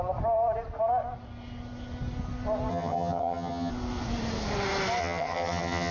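Kart's 125cc two-stroke engine getting steadily louder as the kart approaches over the second half, with people talking over it in the first half.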